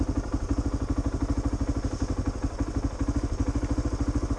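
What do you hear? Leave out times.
Motorcycle engine idling steadily at an even pitch.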